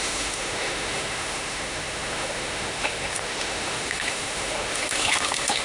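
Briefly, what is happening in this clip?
Steady sound of flowing river water.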